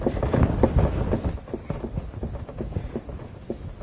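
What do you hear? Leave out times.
Marker writing on a whiteboard.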